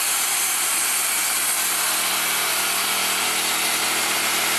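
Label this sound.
power tool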